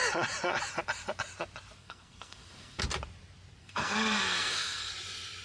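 A man laughing breathily, the laughter trailing off over the first two seconds. A short double knock about three seconds in, then a long breathy exhale that starts with a brief voiced sound and fades.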